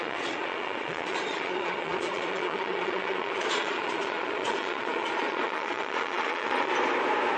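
The GEnx-2B turbofan engines of a Boeing 747-8 freighter running up for takeoff: a steady jet roar with a low hum and a higher whine, slowly growing louder. A couple of sharp clicks sound about halfway through.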